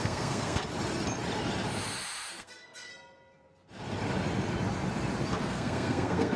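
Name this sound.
tram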